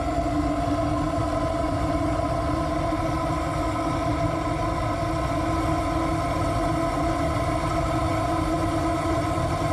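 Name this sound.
propane torch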